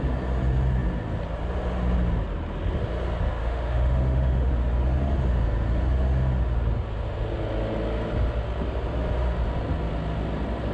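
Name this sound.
car engine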